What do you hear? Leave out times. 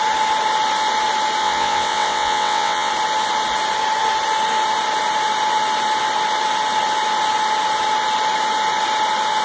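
Handheld hair dryer running steadily on high: a rush of blown air with an unchanging whine from its fan motor.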